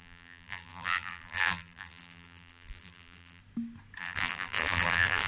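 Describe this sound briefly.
Plastic Lego Duplo bricks and toy trucks clicking and clattering as they are handled.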